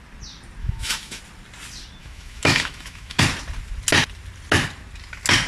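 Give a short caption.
Blade chopping into a small green tree trunk.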